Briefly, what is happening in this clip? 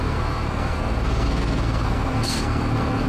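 City bus engine running steadily, heard from the driver's seat over the hiss of heavy rain and a wet road.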